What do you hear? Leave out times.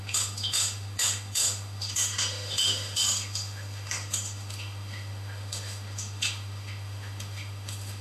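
Metal spoon clinking and scraping against a glass bowl during eating.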